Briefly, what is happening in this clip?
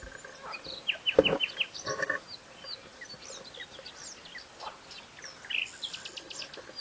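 Songbirds chirping and trilling, many short overlapping calls and rapid trills, over a faint steady hiss.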